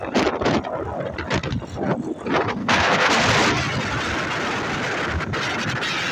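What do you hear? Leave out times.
A vehicle on the move.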